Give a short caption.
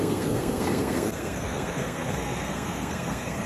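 Ocean surf breaking and washing around shoreline rocks.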